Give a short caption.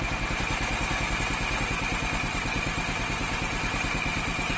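Motorcycle engine idling with a steady, rapid pulse.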